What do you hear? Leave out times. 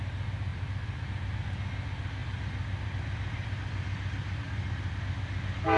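Approaching CSX diesel freight train: a steady low locomotive rumble that slowly grows louder.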